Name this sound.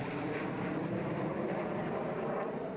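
wind noise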